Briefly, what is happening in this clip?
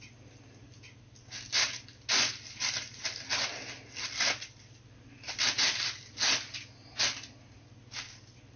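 Thin plastic shopping bag crinkling and rustling in irregular bursts with short pauses as a cat paws and noses at it.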